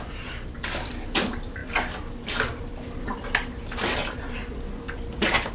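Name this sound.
water splashing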